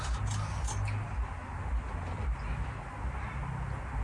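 A woman taking quiet sips of stout from a glass: a few faint, soft clicks and mouth sounds over a low steady hum.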